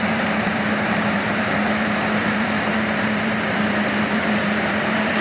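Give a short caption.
Self-propelled Asa Lift carrot harvester running steadily as it lifts carrots: a dense mechanical noise over a steady low engine hum.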